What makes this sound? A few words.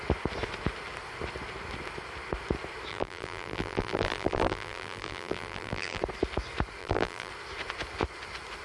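clicks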